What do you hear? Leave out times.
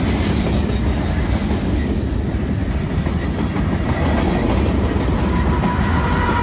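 Freight train rolling past, a steady rumble of rail cars with wheels clicking over rail joints.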